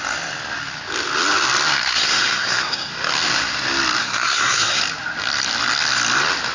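Motocross race bikes passing on the dirt track, their engines revving hard and swelling and fading as they go by, loudest about one, four and six seconds in.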